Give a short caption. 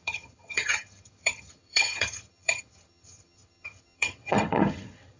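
Metal spoon stirring flour and sourdough starter in a bowl.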